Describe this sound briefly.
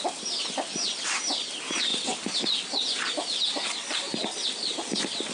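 Chickens.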